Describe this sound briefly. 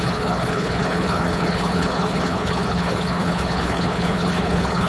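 Tractor engine driving a Foley Belsaw M-14 circle sawmill, its large blade spinning free with no log in the cut.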